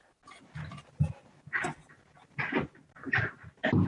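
A dog giving a string of short yelps or barks, about six in a few seconds, at moderate level.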